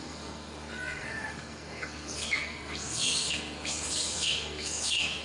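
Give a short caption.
Baby macaque crying.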